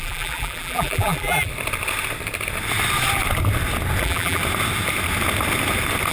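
Steady rush of wind across the microphone of a parachutist descending under an open canopy.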